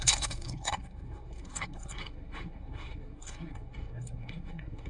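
A Flamin' Hot Nacho Doritos tortilla chip bitten with a sharp crunch just after the start, then chewed with irregular crunching, over a low steady hum.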